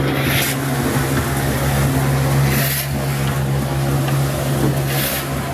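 A machine running steadily with a low, even hum, and a brief rush of hiss about every two to three seconds.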